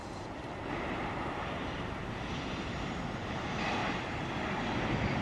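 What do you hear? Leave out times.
Boeing 737-800's CFM56 turbofans landing: a steady jet noise with a thin high whine as it comes over the runway.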